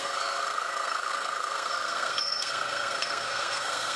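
Switch click as a bench drill press is turned on, then its electric motor runs with a steady whine.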